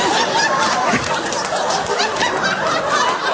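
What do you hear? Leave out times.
Live studio audience laughing, many voices chuckling and laughing together.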